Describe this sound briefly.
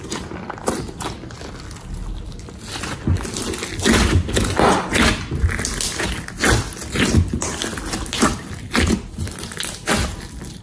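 Hands squeezing, kneading and stretching a large mass of glossy slime, giving a run of irregular small clicks and pops.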